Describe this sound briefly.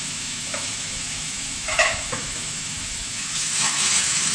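Salted squid pieces frying in hot oil in an aluminium wok, a steady sizzle.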